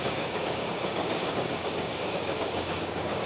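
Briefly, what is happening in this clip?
Diesel train running on rails.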